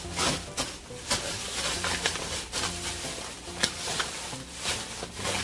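Plastic bags and plastic toy packaging crinkling and rustling as they are handled, with irregular crackles throughout.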